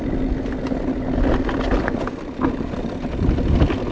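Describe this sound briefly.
Electric mountain bike ridden over a rough trail: tyres rolling over gravel and rock with rattles and knocks from the bike, wind on the microphone and a steady hum.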